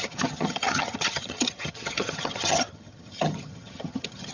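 Handling noise as a cardboard sunglasses box is opened and a hard clamshell case is slid out of it: a quick run of light scrapes, taps and rustles that eases off about three seconds in, then a few more scattered clicks.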